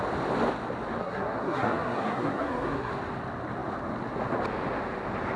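Small waves washing up onto a sandy shore, with three louder surges of surf, about two seconds apart at first, over a steady wash.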